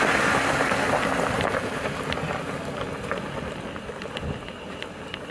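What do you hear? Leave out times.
2020 Jeep Gladiator driving on dirt and gravel trails: loud tyre and gravel noise with scattered clicks of stones.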